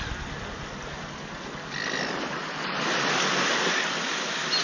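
Small waves washing up on a sandy shore, a steady wash that swells louder about one and a half seconds in.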